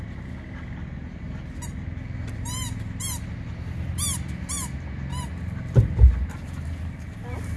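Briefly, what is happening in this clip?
Belgian Malinois whining in short high-pitched yelps again and again as it works the course, over a steady low hum.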